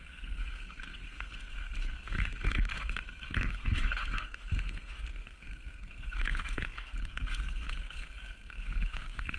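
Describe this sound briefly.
Mountain bike descending: a steady rush of wind and tyre noise.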